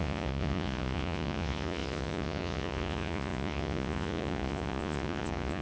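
Jet airliner on landing, a Boeing 737, its engines at low approach power as it flares over the runway: a steady wash of jet noise with no distinct events.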